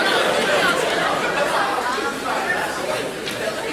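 Indistinct chatter of several voices talking at once in a large hall, with no clear words.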